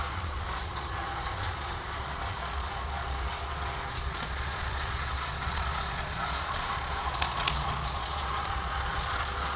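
Lionel 2338 GP7 O-gauge model diesel locomotive running steadily around three-rail tubular track: a constant motor hum and gear whir with irregular clicks and rattles from the wheels on the track, two louder clicks about three-quarters of the way through. The locomotive has just been cleaned, oiled and greased and runs smoothly on low voltage.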